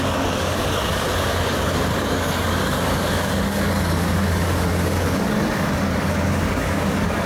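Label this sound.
heavy machinery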